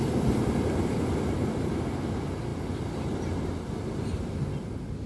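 Beach ambience: a steady low rumble of surf and sea breeze, easing slightly a little after halfway.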